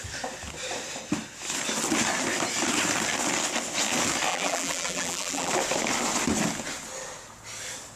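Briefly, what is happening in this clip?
Two men grappling on vinyl mats: bodies and gloves scuffing and slapping against the mat, with hard breathing and a few sharp knocks.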